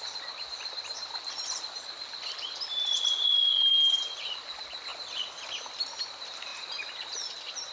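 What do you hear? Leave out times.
Black-headed sibia calling.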